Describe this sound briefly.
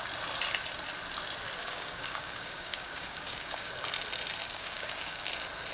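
Boiling water pouring in a steady stream from a kettle into an aluminium pressure cooker packed with pig's trotters and turkey necks, a continuous splashing hiss that grows slightly quieter.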